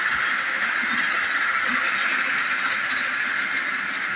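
Battery-powered Plarail toy train fitted with a Torque Tuned 2 motor, running around plastic track with a steady whirring buzz from its motor and gearbox.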